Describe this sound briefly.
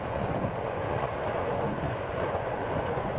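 ED4M DC electric multiple unit passing close by at speed: a steady rumble of steel wheels rolling on the rails, with scattered sharp clicks as the cars go over the track.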